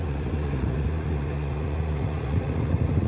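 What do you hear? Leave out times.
Yanmar 494 tractor's diesel engine running steadily under load, driving on cage wheels through a flooded, muddy rice paddy while tilling.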